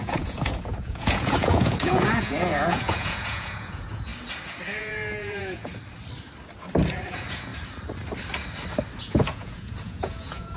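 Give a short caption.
Sheep bleating several times in wavering calls, over rustling and cracking of dry, thorny brush.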